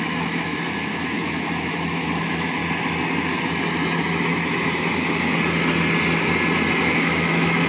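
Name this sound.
combine harvester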